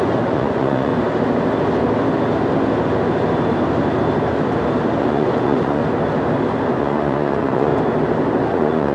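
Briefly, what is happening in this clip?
Steady engine and tyre noise heard inside a car driving at motorway speed, a low, even hum with road noise.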